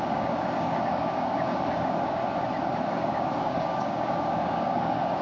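Central air-conditioner outdoor condensing unit running steadily at close range, compressor and condenser fan on, just back in service after a new capacitor was fitted.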